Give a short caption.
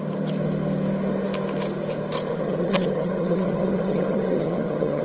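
A steady low hum with a few faint, scattered clicks, which fit chewing on a raw sandfish lizard.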